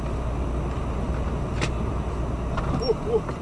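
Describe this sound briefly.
Steady low road rumble inside a moving vehicle.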